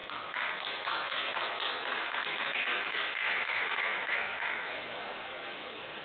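Audience applause in a snooker arena: scattered clapping that builds for a few seconds, then fades out.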